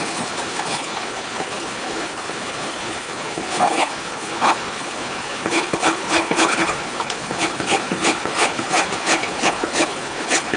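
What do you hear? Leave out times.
Ink pen scratching across drawing paper.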